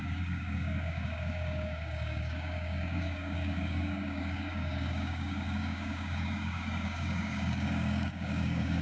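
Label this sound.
tractor engine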